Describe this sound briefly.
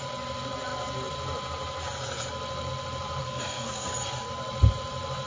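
Small bench belt grinder running with a steady whine while a kitchen knife blade is drawn across the moving abrasive belt in short sharpening passes, each pass a brief hiss.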